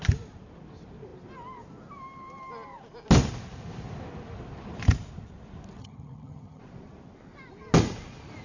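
Aerial fireworks shells bursting overhead: four sharp booms a few seconds apart, each trailing off in echo, with a short hissing crackle near the end.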